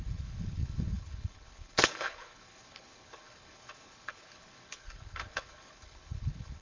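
One sharp crack of an L96 airsoft sniper rifle shot about two seconds in, followed by a few faint ticks. Low wind rumble on the microphone at the start and again near the end.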